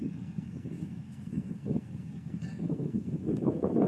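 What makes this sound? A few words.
truck engine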